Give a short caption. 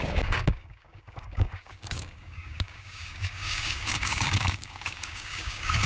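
Shallow beach wash splashing and rushing under a skimboard, heard from a camera mounted on the board, with sharp knocks from the board.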